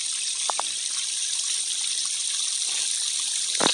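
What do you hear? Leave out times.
Steady high-pitched outdoor hiss, with a few short soft clicks scattered through it.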